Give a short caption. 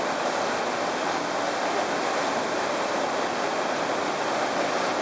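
A FlowRider sheet-wave machine's pumped water rushing steadily up its padded slope: one unbroken, loud rush of water.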